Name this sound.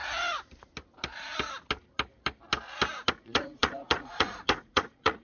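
knocking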